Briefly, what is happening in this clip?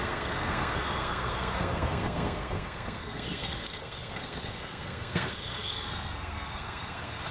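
Auto-rickshaw engine running under steady street-traffic noise, heard from inside the open three-wheeler's cabin.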